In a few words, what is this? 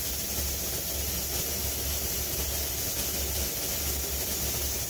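spray gun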